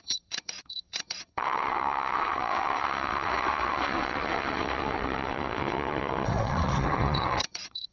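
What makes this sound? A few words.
camera shutter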